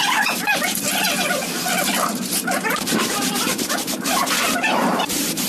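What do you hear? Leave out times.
Aerosol spray-paint can hissing as it sprays silver paint onto a steel drum.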